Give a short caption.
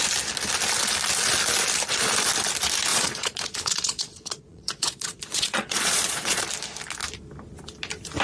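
Clear plastic bags crinkling and rustling as they are handled and pulled open, in several stretches with short pauses between them.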